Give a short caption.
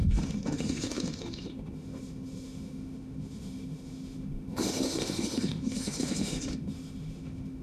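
Red wine being sipped and slurped in the mouth during tasting, air drawn through the liquid in a few short spells of airy, wet noise, with a brief one and a few small ticks later on.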